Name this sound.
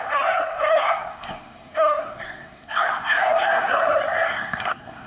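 hound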